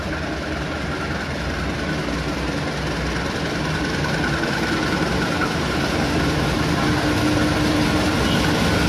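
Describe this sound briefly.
Diesel-electric locomotive approaching and running past close alongside.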